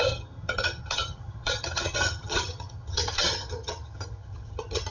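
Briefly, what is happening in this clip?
Light metallic clinks and taps as a coiled copper tube is handled and slid over a metal stovepipe, some with a short ring.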